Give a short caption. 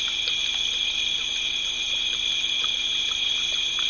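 Night chorus of crickets: a steady, high-pitched trilling at several overlapping pitches that never breaks.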